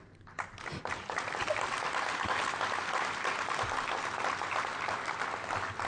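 Audience applauding, starting about half a second in and easing off slightly near the end.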